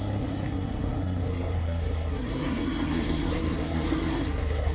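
Aprilia Tuareg 660's parallel-twin engine running under the rider while the bike slows, heard from the saddle with its exhaust note. The engine note shifts abruptly twice, about two seconds in and again near the end.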